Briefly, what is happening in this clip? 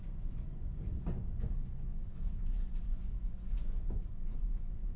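Interior of a JR West 201 series electric train car braking to a stop: low running and brake rumble with a few knocks as it slows.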